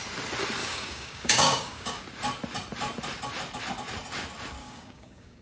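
Rolled oats poured from a paper bag into a glass jar: a rustling, pattering pour with the paper crinkling, and a sudden loud crackle about a second in. The pour thins out and grows quieter near the end.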